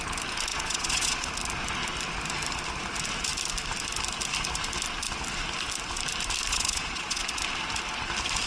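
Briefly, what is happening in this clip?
Mountain bike ridden fast over a bumpy forest dirt trail: continuous rattling and clicking of the bike over the bumps, over a steady low rumble of tyres on the ground.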